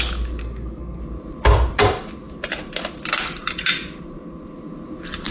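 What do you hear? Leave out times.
Scattered knocks and clinks as eggs are cracked into a stainless steel mixing bowl and the bowl is handled.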